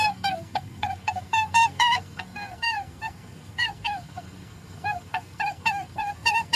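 Recorded animal calls played as a perentie lure: a quick, uneven series of short pitched calls, each bending down in pitch, about three a second, with a fast flurry near the end.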